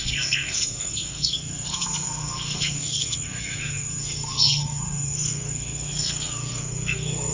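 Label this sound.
birds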